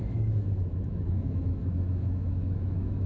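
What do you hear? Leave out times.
Car cabin noise on the road.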